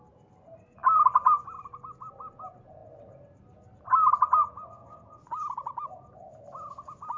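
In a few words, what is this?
zebra dove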